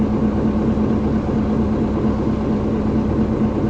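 Steady hum and hiss inside a stopped car's cabin, the engine idling, with one constant tone running through it and no changes.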